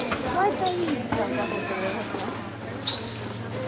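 A group of people walking and chattering, several voices overlapping without clear words, with a few sharp clicks that fit footsteps.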